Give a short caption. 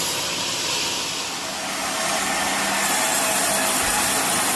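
Band sawmill blade running through a large joar log: a steady hiss of sawing, with the level stepping up or down a few times.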